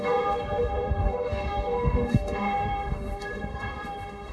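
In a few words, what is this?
church bell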